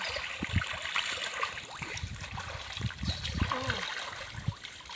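River water splashing and trickling as hands scoop it up and splash it onto faces. The splashes come irregularly, over a steady wash of moving water.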